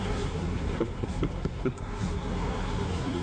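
Motorcycle engine running steadily at road speed, with an even rush of wind noise and a few short clicks between a half and one and a half seconds in.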